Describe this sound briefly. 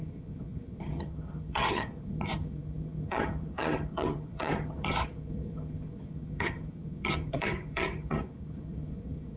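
A spoon clicking and scraping against the dish while sauce is spread over and worked into instant noodles.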